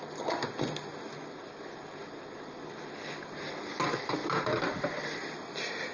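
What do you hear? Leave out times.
Plastic bag crinkling as a plate is lifted off a stainless steel bowl of soaking water.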